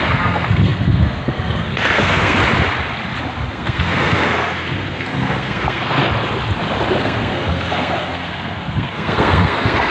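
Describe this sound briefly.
Small waves lapping and washing up on a gravelly shore, with wind buffeting the microphone in gusts.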